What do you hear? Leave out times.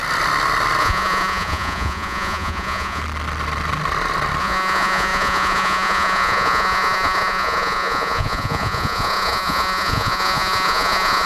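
Blackhawk paramotor's two-stroke engine running steadily in flight.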